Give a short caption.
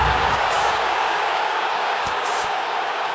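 Broadcast logo sting: a deep boom that fades out under a noisy whooshing wash.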